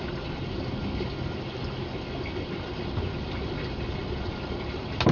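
A steady low motor hum, with one sharp knock near the end.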